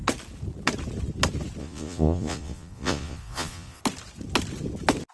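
Steady series of sharp wooden knocks, about two a second, as a tree branch is struck with a hand tool, with leaves rustling between blows; it stops suddenly about five seconds in.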